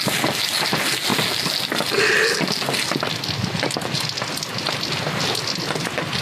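Heavy rain pattering on a tarp, a steady hiss full of irregular drop ticks, with one brief louder sound about two seconds in.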